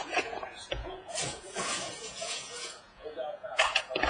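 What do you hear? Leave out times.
Trading cards and a pack wrapper being handled on a table: scattered clicks and taps.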